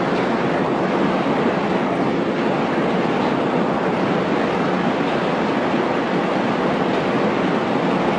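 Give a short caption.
Steady, even hiss of background room noise picked up by an open classroom microphone, with no speech.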